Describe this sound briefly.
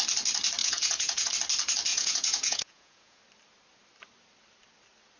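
Edding 780 paint marker being shaken hard, its mixing ball rattling rapidly inside the barrel to mix the black paint.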